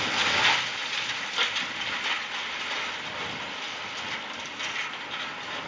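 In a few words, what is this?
building demolition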